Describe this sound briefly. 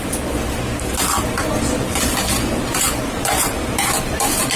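A spoon scraping chopped onion off a stainless steel plate into a salad bowl.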